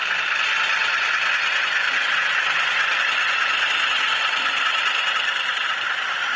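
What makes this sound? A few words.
model train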